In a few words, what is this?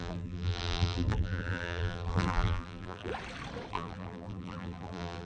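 boat on water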